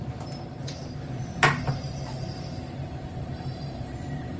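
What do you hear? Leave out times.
Kitchen utensils and pots knocking and clinking now and then, a handful of sharp strikes over a steady low hum.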